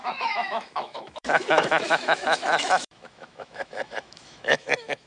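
A man laughing in three different laughs cut abruptly one after another, the middle one the loudest, a quick, evenly rhythmic ha-ha-ha, the last a run of shorter, quieter chuckles.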